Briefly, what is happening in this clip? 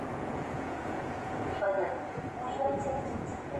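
Seoul Metro Line 2 subway train running, heard from inside the car: a steady whine over wheel and track rumble.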